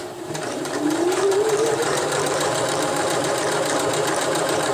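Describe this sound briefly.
Electric sewing machine stitching a seam. A few light clicks come first.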